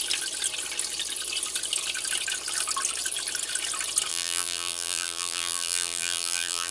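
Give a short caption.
Water trickling and dripping steadily, a continuous fine patter of small splashes, as from aquarium water flow.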